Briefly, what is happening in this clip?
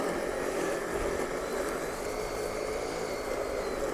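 Gardena electric lawn scarifier switched on and running steadily as it is pushed across the lawn, its spinning blades raking up dead thatch from the grass.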